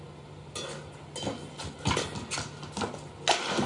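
Badminton rally: racket strings striking the shuttlecock, about five sharp hits spaced under a second apart.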